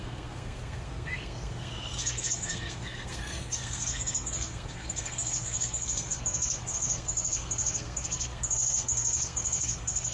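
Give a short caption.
American robin nestlings begging for food.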